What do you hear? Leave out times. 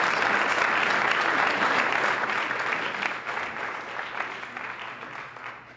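Audience applauding.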